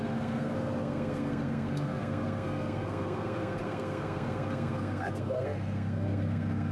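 John Deere 4450 tractor's six-cylinder diesel running steadily under load while pulling a chisel plow, heard from inside the cab. There is a brief wavering pitched sound about five seconds in.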